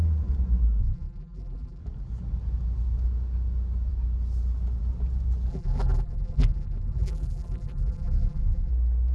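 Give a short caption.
Mazda MX-5's four-cylinder engine and road rumble heard from inside the cabin.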